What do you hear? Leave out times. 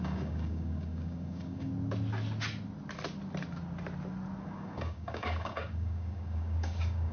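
Photocards and their plastic holders being handled on a desk: scattered light clicks, taps and rustles of card and plastic.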